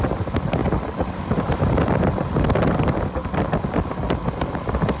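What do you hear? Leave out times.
Wind buffeting the microphone of a speeding motorbike, with the bike's engine running under it.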